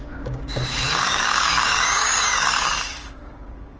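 Power drill running for about two and a half seconds as it backs a screw out of the cooling fan's frame on a bitcoin mining ASIC. Its whine wavers slightly in pitch and then stops. There is a light click just before it starts.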